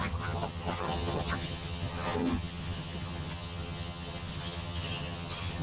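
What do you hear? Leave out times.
Eating by hand from a banana leaf, with raw leaves as a side.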